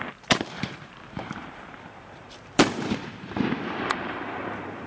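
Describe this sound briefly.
HoneyBoom Detonator 18 canister firework shells launching from their tubes and bursting overhead.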